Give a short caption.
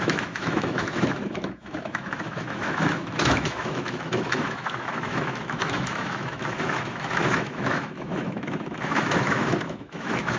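Hollow plastic ball-pit balls clattering and rustling against each other and a plastic wading pool as a miniature schnauzer puppy digs and rolls through them: a dense, continuous jostling with a few brief pauses.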